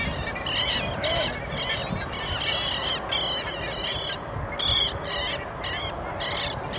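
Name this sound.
bird flock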